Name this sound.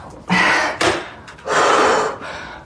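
breathing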